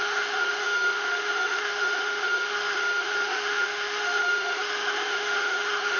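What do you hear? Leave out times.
Brushless electric motor driving a hot-oil pump test rig, running at a steady speed with an even whine and constant hum. The pump is circulating motorsport oil heated to about 84 degrees.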